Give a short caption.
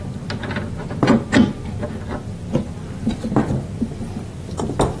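A handful of faint, irregularly spaced clicks and knocks as a welding cable's twist-lock quick-connect plug is handled, moved over and seated in the welder's front-panel socket.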